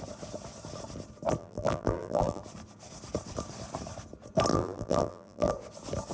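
Raw sweet potato sticks dusted with corn flour being tossed and rubbed together in a bowl to coat them: a steady scraping rustle, broken by bunches of sharp knocks about two seconds in and again around four and a half to five and a half seconds in.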